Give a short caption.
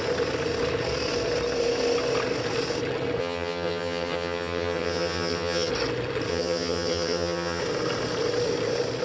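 A drill press spins a wire cup brush with a steady motor hum while the brush scrapes against a steel adjustable wrench to strip its rust.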